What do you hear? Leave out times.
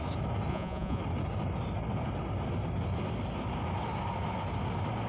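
Manila LRT Line 1 light-rail train running along its elevated track, heard from inside the carriage.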